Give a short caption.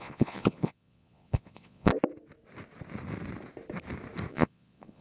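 Irregular sharp clicks, knocks and rustling from a phone being handled close to a BMX bike's front wheel.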